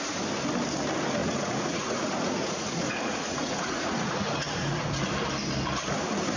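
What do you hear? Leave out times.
An excavator's hydraulic demolition claw crushing and tearing into the rear bodywork of a Lamborghini Murciélago: a loud, continuous crunching and crackling.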